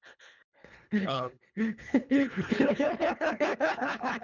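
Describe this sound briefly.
A person's voice over voice chat making wordless breathy gasps.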